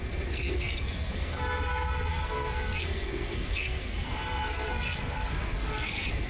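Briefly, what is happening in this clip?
Budgerigar giving short, scattered chirps.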